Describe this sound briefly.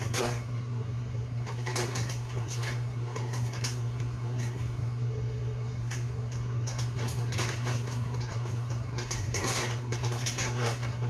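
Kitchen clatter from items being handled at the worktop: scattered clicks and knocks.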